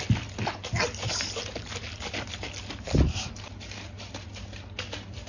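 A child shaking a plastic water tumbler that holds water: irregular knocks and sloshing, with the strongest knock about two and a half seconds in. A steady low hum runs underneath.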